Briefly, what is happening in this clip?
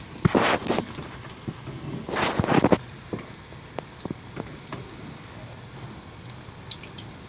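Onion samosas deep-frying in a pan of hot oil.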